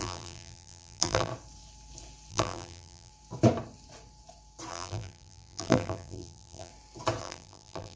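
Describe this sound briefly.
A spatula stirring chopped onions, tomatoes and spices in a nonstick frying pan.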